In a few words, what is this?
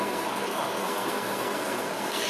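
room noise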